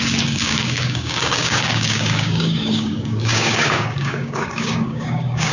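Plastic pouch and tissue-paper packaging crinkling and rustling in the hands as a jewellery set is unwrapped, in uneven crackles.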